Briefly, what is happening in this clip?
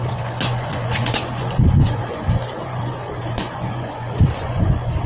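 Paper being handled and opened: scattered short crackles and rustles, with a few soft thumps, over a steady low hum.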